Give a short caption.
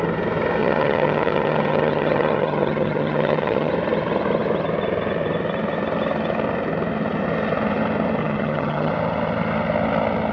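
Bell 412 four-bladed, twin-engine utility helicopter flying past: steady rotor and turbine noise with a held high whine.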